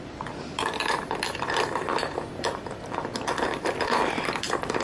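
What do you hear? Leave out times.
Ice cubes and a metal straw clinking and rattling in a glass of iced coffee.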